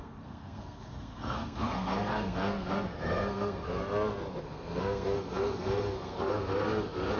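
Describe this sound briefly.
FPV racing quadcopter motors whining, the pitch rising and falling constantly with the throttle.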